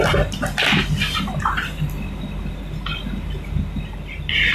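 Paper and plastic rustling and crinkling in several short bursts as a paper worksheet is handled and laid down on a shiny plastic tablecloth.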